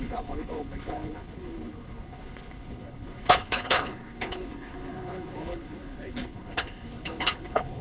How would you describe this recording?
Standing in the cookware and personal hygiene aisle in J Mart Supermarket